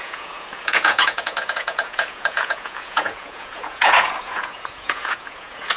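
Several cats eating together from a shallow dish: a run of quick wet clicking from chewing and lapping for about two seconds, then a louder short scuffling noise a little past halfway, with scattered clicks after.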